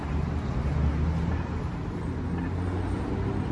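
Street traffic: a steady low rumble of buses and cars passing on a wide city road.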